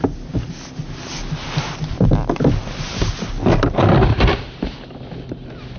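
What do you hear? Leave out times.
Knocks, thunks and rustling of gear being handled on a plastic fishing kayak, in two spells.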